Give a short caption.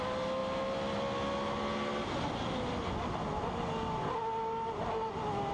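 Osella FA30 sports-prototype race car's engine, heard onboard under full acceleration up a hill-climb course.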